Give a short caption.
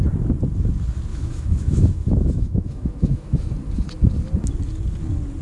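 Wind buffeting the microphone: a loud low rumble that swells and eases unevenly, with a few faint clicks of small metal winch parts being handled.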